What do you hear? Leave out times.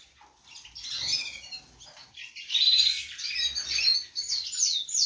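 Canaries in an aviary singing and chirping: many overlapping quick chirps and fast trills from several birds at once.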